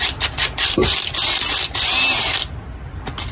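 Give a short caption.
Cordless power driver backing a bolt out of a scooter front-fork part: a few short trigger bursts.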